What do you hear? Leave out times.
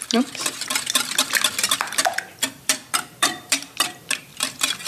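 Stainless wire whisk beating raw eggs in a glass mixing bowl.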